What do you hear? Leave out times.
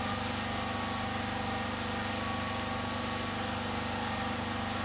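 Steady hum of a running motor, with several held tones over an even hiss, unchanged throughout.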